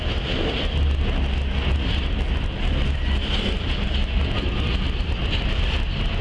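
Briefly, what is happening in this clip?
Freight train cars (gondolas and covered hoppers) rolling past close by. A steady rumble of wheels on the rails runs throughout, with a high wheel squeal over it.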